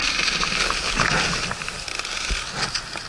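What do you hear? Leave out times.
Snowkite rider's edges scraping and hissing over icy spring slush, with scattered small crackles.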